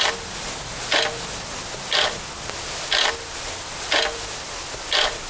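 Clock ticking faintly and evenly, one tick a second, each tick sharp with a brief ring after it.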